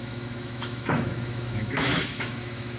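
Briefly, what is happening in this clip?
Tennis-ball pitching machine running with a steady motor hum.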